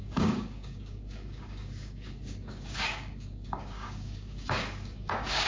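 Hands handling portions of pizza dough on a wooden board: one sharp knock on the board about half a second in, then a few softer knocks and brief rubbing as the dough pieces are pressed and moved on the wood.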